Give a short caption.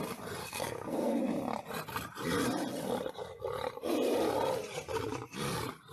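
Big cats, a lion and a tiger, roaring during a fight.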